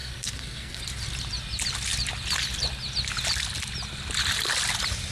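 Bare feet squelching and splashing through flooded mud, with a louder splashy step about four and a half seconds in, and short high chirps repeating in the background.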